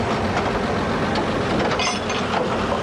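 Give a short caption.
Narrow-gauge diesel locomotive running with its train of peat wagons, a steady rumble with clicks and clanks of the wheels and couplings.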